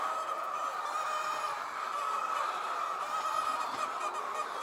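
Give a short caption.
A flock of white layer hens clucking and calling continuously, many birds at once.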